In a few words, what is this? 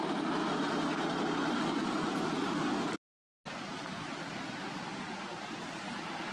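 background noise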